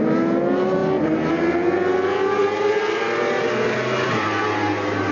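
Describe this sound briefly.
Endurance racing motorcycle engines at high revs, several bikes overlapping, their pitch climbing as they accelerate.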